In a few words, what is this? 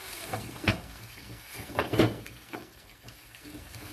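frying eggs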